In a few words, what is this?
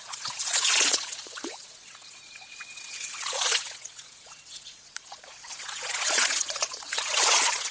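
water splashing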